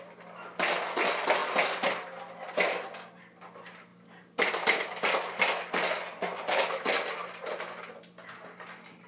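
Push-along ball-popper toy being rolled across a rug, its balls popping and clattering inside the clear dome in quick runs of sharp pops, with a brief lull about three seconds in.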